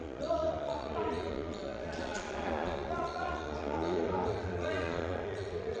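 Several people talking indistinctly in a large, echoing hall, with a few short dull thumps among the voices.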